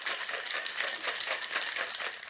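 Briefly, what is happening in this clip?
Ice rattling hard inside a Boston shaker, a mixing glass sealed into a metal tin, shaken vigorously to chill and mix a cocktail.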